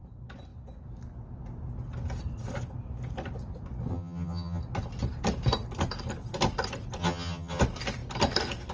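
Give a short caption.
Floor jack being hand-pumped to lift the car: a long run of quick, irregular metallic clicks and rattles over a faint steady low hum.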